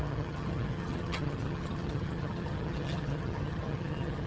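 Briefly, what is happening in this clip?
A steady machine hum with one constant tone runs throughout. Over it come a few faint clicks of a utensil on the glass dish as sweet and sour sauce is spooned over fried fish.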